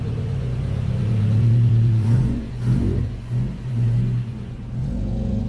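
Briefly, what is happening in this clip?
Engine of a 1951 Chevrolet rat-rod pickup running and being revved, its pitch rising and falling several times over a steady low drone, as the truck reverses slowly.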